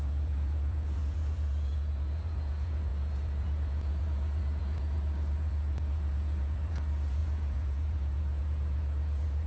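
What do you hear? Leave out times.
Steady low drone of a standing diesel passenger train, its DM30AC locomotives idling.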